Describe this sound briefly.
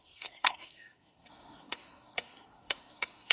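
Hatchet splitting a small wooden block into kindling: a long series of sharp chopping strikes, some in quick succession.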